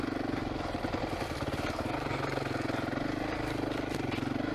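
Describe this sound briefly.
Honda CRF450X dirt bike's single-cylinder four-stroke engine running at low revs that rise and fall, with brush scraping and clicking against the bike and rider.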